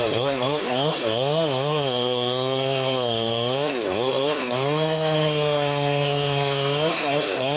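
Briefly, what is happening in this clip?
Large professional chainsaw cutting trembesi (rain tree) wood, its engine running hard with the pitch wavering under load.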